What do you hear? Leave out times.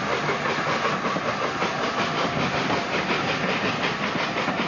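LNER A4 Pacific steam locomotive passing with its train.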